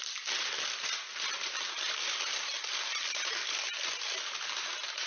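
Snack packaging crinkling and rustling as it is opened and handled, a dense run of small crackles.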